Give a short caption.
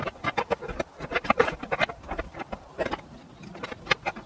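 Irregular clinks and knocks of roof tiles being handled, set down and laid onto wooden roof battens, sometimes several in quick succession.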